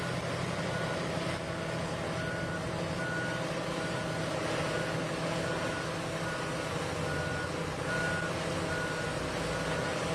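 Komatsu HD785 mining haul truck's reversing alarm beeping about twice a second over the steady running of its large diesel engine. The beeping stops about nine and a half seconds in while the engine runs on.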